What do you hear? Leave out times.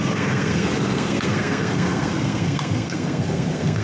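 An engine idling steadily with a low, even rumble.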